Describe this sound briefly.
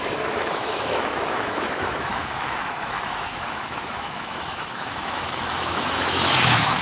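Street traffic passing a moving bicycle.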